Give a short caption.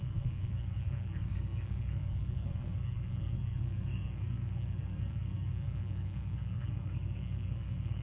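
Steady low rumble on an outdoor microphone, with faint, short high-pitched calls now and then from black oystercatchers.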